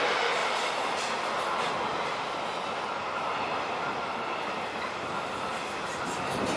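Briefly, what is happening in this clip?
Electric freight train hauled by a pair of red SBB locomotives approaching and passing.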